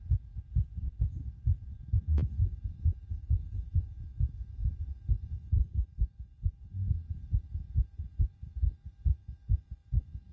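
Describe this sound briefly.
A person's heartbeat picked up through a homemade stethoscope microphone held to the chest: fast, hard, regular thumping, the heart working hard after exertion.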